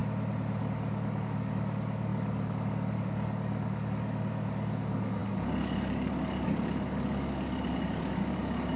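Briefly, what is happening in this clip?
A heavy vehicle's engine idling steadily.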